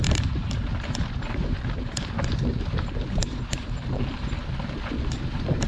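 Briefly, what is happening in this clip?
Mountain bike rolling over a gravel dirt road: tyres crunching over stones, with frequent small clicks and rattles from the bike and wind buffeting the microphone.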